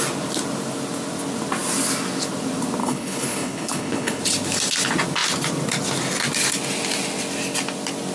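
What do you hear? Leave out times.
Origami paper being handled and folded by hand: irregular crisp clicks and taps as the sheet is creased and pressed against a hard tabletop, with soft paper rustling between them. A faint steady hum runs underneath.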